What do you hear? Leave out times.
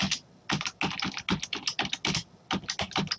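Typing on a computer keyboard.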